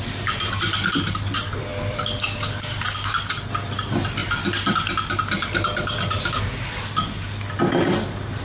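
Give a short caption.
Metal wire whisk beating eggs in a ceramic bowl: rapid clicking and tapping of the wires against the bowl, in spells with short pauses.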